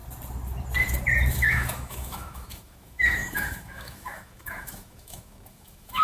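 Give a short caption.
Bernese mountain dog puppy yipping: short high-pitched barks in three bouts, the last a quick run of about eight yips.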